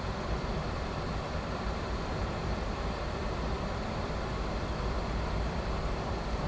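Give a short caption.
Steady rush of air noise on the flight deck of a Boeing 737-800 in flight, with a strong low rumble.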